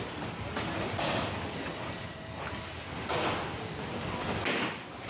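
Three sharp blows from gloved sparring strikes landing: one about a second in, one past three seconds, and one near the end. Each thwack echoes briefly in the large gym hall.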